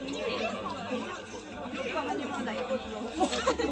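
Crowd chatter: many people talking at once around busy stalls, with no single voice standing out. A couple of short sharp knocks come about three and a half seconds in.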